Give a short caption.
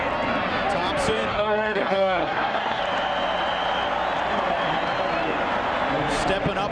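Large stadium crowd noise.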